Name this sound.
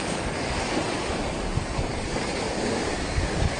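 wind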